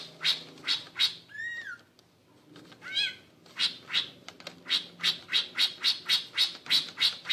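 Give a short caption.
Greater green leafbird (cucak ijo) calling in 'ngekek' style.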